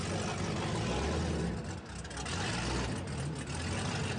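Loud car engine revving repeatedly, its pitch climbing and falling several times, with a brief drop about two seconds in.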